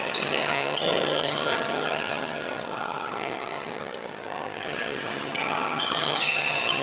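Badminton rally on a sports-hall court: sharp racket-on-shuttlecock hits and shoes squeaking on the floor, in a reverberant hall. The hits and squeaks thin out midway while voices carry in the hall, then pick up again as the next rally starts.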